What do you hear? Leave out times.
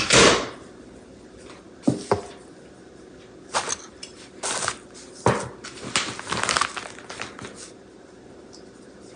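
Kitchen handling sounds as a bowl of cinnamon-roll filling is taken from the microwave and set down.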